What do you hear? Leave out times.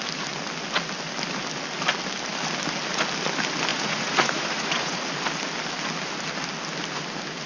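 Rain falling on the forest: a steady hiss.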